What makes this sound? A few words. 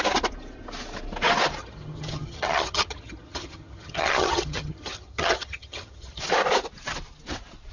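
scraping tool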